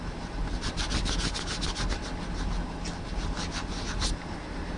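Wiping and rubbing on a camera lens to clear a smudge: a quick run of short scraping strokes, then a few more after a pause.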